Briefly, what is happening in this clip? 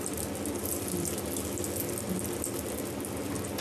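Thai egg-omelette fritters deep-frying in a wok of hot oil: a steady sizzle full of small crackles.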